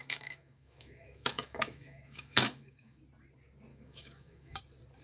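Plastic Lego bricks clicking and clacking as they are handled and set down on a wooden table: a quick run of small clicks, then a few sharper clacks, the loudest about two and a half seconds in.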